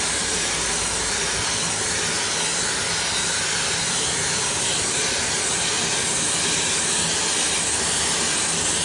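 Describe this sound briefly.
Vacuum cleaner running steadily, its suction hissing at a brush nozzle drawn through a cat's fur.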